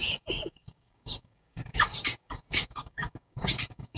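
Boxer dog making a string of short, broken vocal sounds, with a pause of about a second early on before they resume.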